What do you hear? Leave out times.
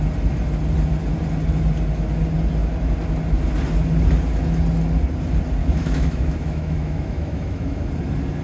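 Scania L94UB Wright Solar single-deck bus heard from inside on the move.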